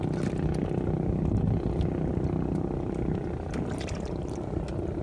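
A small engine running steadily, with water trickling and splashing as the nylon longline is pulled in by hand over the boat's side.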